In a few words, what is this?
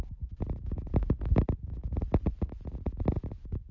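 microphone handling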